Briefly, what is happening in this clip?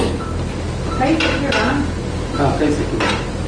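Irregular metal clinks and clanks of a head-frame clamp being fitted onto the operating table's metal side rail, over a steady low hum.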